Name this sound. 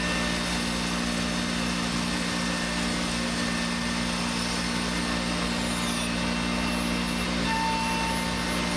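CNC router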